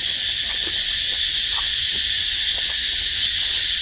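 Steady, high-pitched chorus of insects shrilling in the trees, with a few faint clicks.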